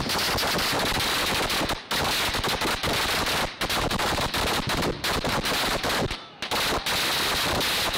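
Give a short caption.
Strings of firecrackers going off on the pavement in rapid, continuous bangs, loud enough to overload the phone's microphone into distortion.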